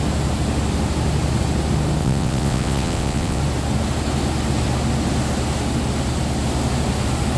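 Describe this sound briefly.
Sakurajima car ferry's engines running with a steady low rumble and hum as the ship comes in alongside its berth.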